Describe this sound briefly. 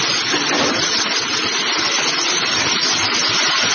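Minced meat sizzling steadily in a frying pan on low heat while being broken up with a wooden spatula.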